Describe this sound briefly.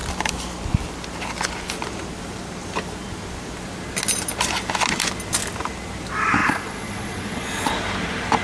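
Two bouts of small metallic clicking and jangling, like keys or small metal parts being handled.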